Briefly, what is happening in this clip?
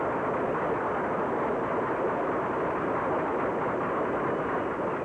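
A large crowd applauding: many hands clapping at once in a loud, steady, even clatter.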